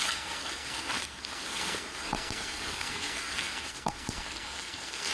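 Fabric motorcycle cover rustling as it is handled over the bike, with two sharp knocks, each followed by a lighter one, a little over two seconds and about four seconds in.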